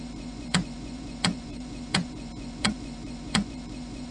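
Opening of an Amiga intro's soundtrack: a sharp, clock-like tick about one and a half times a second over a steady low hum.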